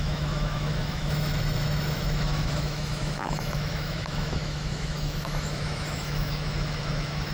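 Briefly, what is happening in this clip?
Home-built FDM 3D printer running a print: a steady hum from its cooling blower fan and motors, with a few scattered faint clicks.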